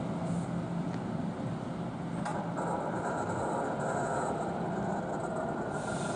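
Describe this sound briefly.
NJ Transit Multilevel train pulling away past the grade crossing, its rail noise fading.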